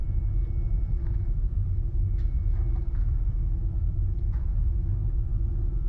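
A steady low rumble with a faint steady hum above it, broken by a few faint short clicks.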